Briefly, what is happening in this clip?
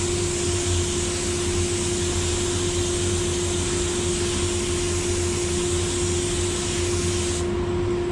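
Paint booth ventilation running with a steady hum under the hiss of a gravity-feed paint spray gun laying light coats of colour.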